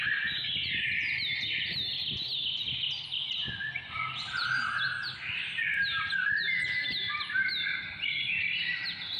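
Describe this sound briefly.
Many small birds chirping continuously and overlapping, a dense chatter of short high calls with no pause.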